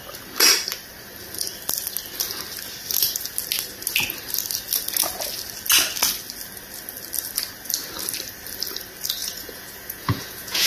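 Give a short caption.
Close-miked eating of pounded yam dipped in egusi soup.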